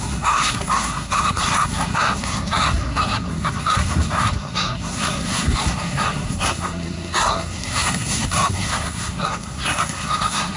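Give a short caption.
A puppy panting close to the microphone, with scattered clicks and rustles through it.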